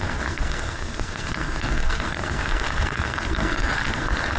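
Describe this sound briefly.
Snowboard sliding over snow down a slope.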